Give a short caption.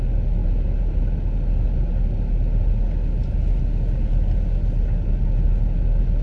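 Steady low rumble of a car heard from inside the cabin, with the engine running.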